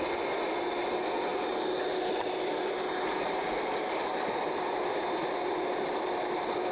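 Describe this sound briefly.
High-speed countertop blender running steadily, blending garlic and other ingredients into a thick spice paste with a tamper held down through the lid.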